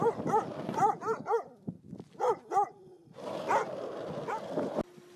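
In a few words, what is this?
dog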